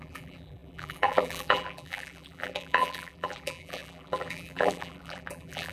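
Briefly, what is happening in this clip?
Wooden pestle pounding and a metal spoon clinking and scraping in a clay som tam mortar as green papaya strips, tomatoes and chillies are pounded and tossed.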